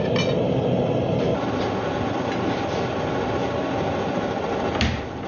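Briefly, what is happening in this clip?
Steady burner noise from a gas forge.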